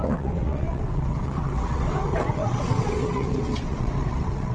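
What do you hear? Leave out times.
Busy street background: a steady low rumble of traffic with a murmur of voices and a few brief, indistinct bits of speech.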